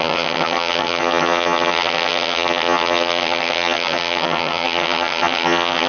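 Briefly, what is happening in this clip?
Motor cruiser's engines running steadily at cruising speed, a constant drone with a rush of wind and water over it.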